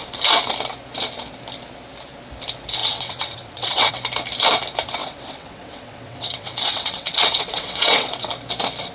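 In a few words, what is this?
card pack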